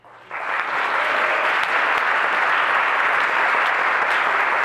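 Audience applauding, breaking out suddenly about half a second in and then holding steady.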